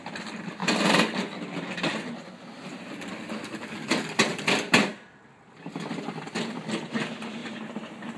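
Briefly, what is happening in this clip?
Electric drive motors of a remote-controlled lawnmower cart whirring as it drives across a concrete driveway.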